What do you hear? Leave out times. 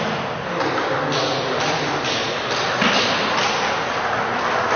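Table tennis ball clicking sharply off rackets and the table in a rally, with more clicks from play at a neighbouring table.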